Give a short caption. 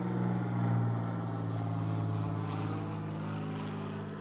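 A motor vehicle's engine passing by.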